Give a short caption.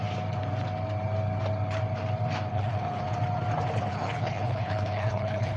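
Electric motor of a Pak Asia twin-tub washing machine running, a steady low hum with a thin steady whine over it, and a few light ticks.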